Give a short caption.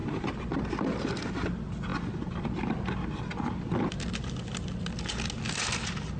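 Tissue paper rustling and crinkling as it is unfolded from a cardboard pastry box.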